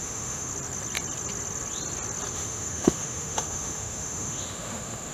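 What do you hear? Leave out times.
Insects droning in a steady high-pitched buzz.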